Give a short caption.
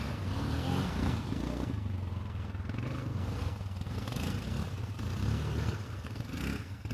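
Access Max 750 ATV engine revving up and down as the quad is ridden.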